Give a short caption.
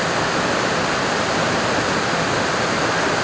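Waterfall pouring down a rock face close by: a loud, steady, unbroken rush of water.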